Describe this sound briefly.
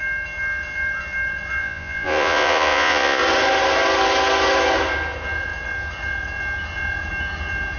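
A BNSF diesel freight locomotive's multi-chime air horn sounds for a grade crossing.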